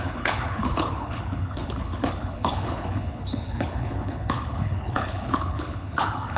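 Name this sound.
pickleball paddle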